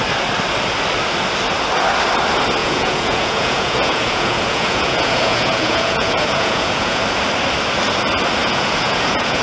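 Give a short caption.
A log flume boat riding up the conveyor-belt lift hill, with a steady rushing noise of running water and the lift.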